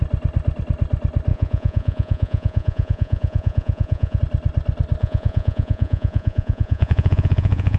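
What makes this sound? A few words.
motorcycle engine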